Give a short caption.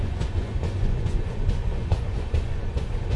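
Coaches of the Panvel-Nanded express train running on the track.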